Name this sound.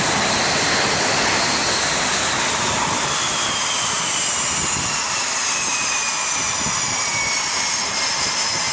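jet engine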